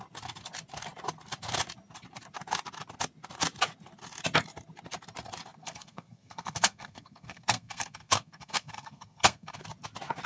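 Irregular small clicks and taps of a screwdriver and bare wire against the metal terminal screws and plastic bodies of the switches, as a wire loop is fitted across the switch terminals and the screws are worked.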